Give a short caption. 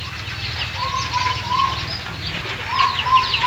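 Chickens clucking faintly in the background.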